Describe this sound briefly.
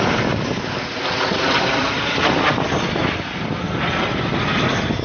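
Engine noise of a three-aircraft display formation flying overhead and away: a steady, loud rushing drone. Some wind on the microphone is mixed in.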